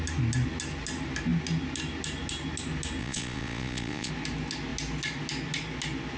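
Light, quick hammer blows on a small piece of hot steel held in tongs on an anvil, an irregular run of sharp metallic taps several a second.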